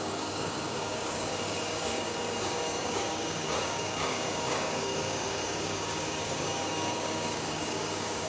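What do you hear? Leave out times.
Flatbed CNC cutting machine for PP hollow sheet running: a steady loud rushing noise, with a motor whine that shifts in pitch and a few clicks.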